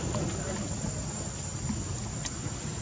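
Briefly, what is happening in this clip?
Steady high-pitched drone of insects.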